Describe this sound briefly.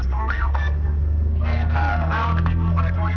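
Crowd of protesters, many voices talking and shouting over each other.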